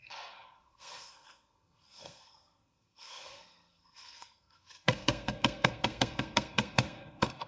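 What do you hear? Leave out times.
Water poured into a stainless-steel tray onto a layer of white powder.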